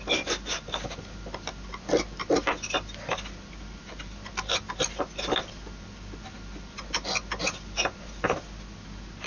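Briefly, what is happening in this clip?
A marking knife scoring wood, with faint scratches and clicks.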